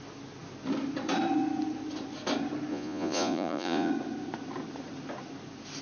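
Handling of a pink plastic-and-wire hamster cage as it is opened: four sharp clicks and knocks over about three seconds, with a low steady tone under them.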